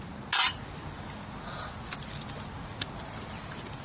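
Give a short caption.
A steady, high-pitched chorus of insects shrilling, with a few scattered knocks and clicks on top.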